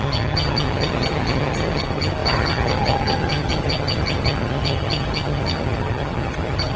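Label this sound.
chirping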